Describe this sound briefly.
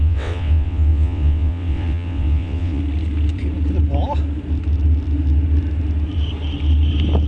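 Bicycle-mounted camera on the move.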